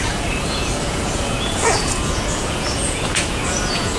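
Outdoor ambience by open water with a steady low rumble of wind on the microphone. A short animal call comes about two seconds in, and a brief, sharper call near the end is the loudest sound.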